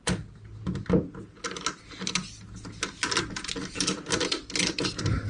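Irregular light clicks and taps of a multi-tool's flathead screwdriver turning out the last screw of a screw-down card holder, the clicks coming thicker in the later part.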